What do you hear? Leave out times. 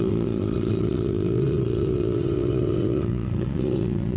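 Trail motorcycle engine running under load off-road.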